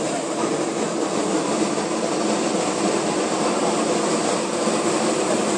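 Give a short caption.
Hot-air balloon's propane burner firing: a steady, loud rushing noise without pauses.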